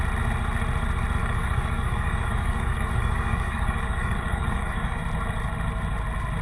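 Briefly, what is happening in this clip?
Motorcycle engine running through a ride at low town speed, with a heavy low rumble of wind and road noise on the microphone.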